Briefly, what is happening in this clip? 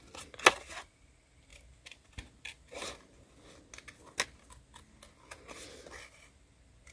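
Small scissors making faint, irregular snips through white cardstock, cutting closely around a stamped flower outline, with light paper handling between cuts.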